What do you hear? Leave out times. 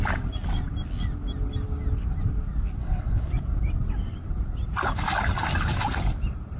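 Splashing and rustling in shallow, weedy water as a hooked snakehead fish is landed by hand.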